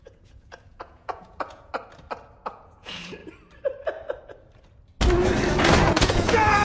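A man's quiet, pained laughter in short repeated bursts, about three a second. About four and a half seconds in, a sudden loud blast of dense noise cuts in.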